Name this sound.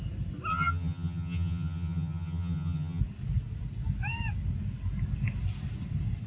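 monkey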